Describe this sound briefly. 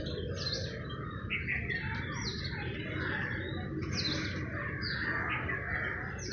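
Many small birds chirping and calling without pause.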